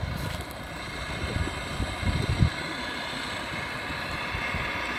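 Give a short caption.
Farm tractor's diesel engine running steadily as it pulls a stalk-chopping disc implement across sunflower stubble, growing louder as it approaches.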